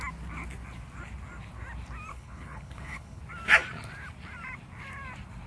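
Two Boston terriers play-wrestling, giving a run of short, high, wavering whines and grunts, with one sharp, loud yelp about three and a half seconds in.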